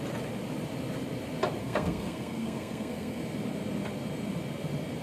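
Diesel generator-set engine running steadily. Two sharp metallic clicks come about two seconds in, a third of a second apart, as the generator's cover panel is screwed down.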